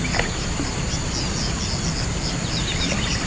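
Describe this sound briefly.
Steady chorus of crickets and other insects.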